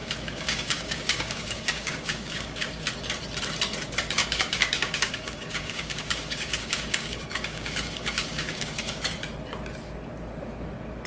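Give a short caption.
Wire whisk beating against the sides of a plastic mixing bowl, whisking yeast into warm water.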